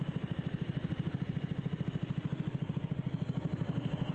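Small engine running steadily with a fast, even chugging beat, driving the air compressor that feeds a diver's breathing hose.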